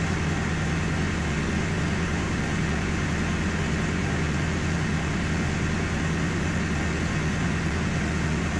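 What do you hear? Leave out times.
Diesel engine of a CAT 420E backhoe idling steadily.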